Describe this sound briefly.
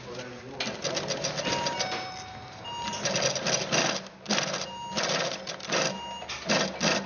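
Industrial feed-off-the-arm double chain stitch sewing machine running in short bursts as it stitches a seam.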